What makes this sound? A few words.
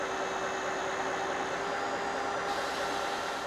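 truck engine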